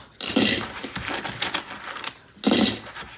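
Loose coins jingling and clinking in a wallet's zippered change pocket as they are dug out by hand, in two louder spells about half a second in and two and a half seconds in.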